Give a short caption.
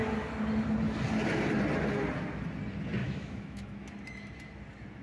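A motor vehicle passing by on the road.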